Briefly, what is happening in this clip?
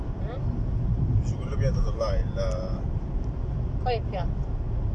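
Steady road and engine rumble inside a moving car's cabin.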